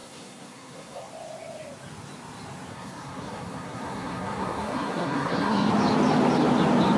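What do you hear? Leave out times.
Birds calling outdoors.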